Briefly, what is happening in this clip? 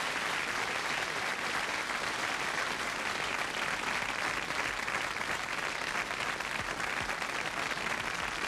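Studio audience applauding steadily.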